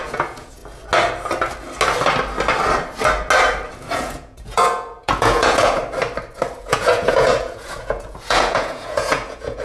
Sound effects > Objects / House appliances
metal pans handling and tweaking
Tweaking a pile of 3 metal pans (1 pizza pan and 2 cake pans). Recorded with Zoom H2.